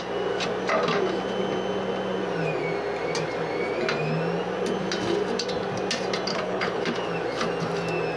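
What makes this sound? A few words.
printer parts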